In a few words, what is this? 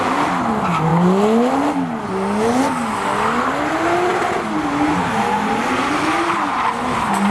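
car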